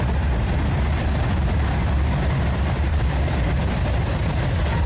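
Sewage vacuum truck's engine running steadily with a low rumble.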